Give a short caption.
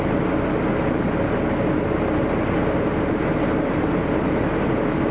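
Gillig Phantom transit bus under way, its Cummins ISL diesel engine running steadily with road noise.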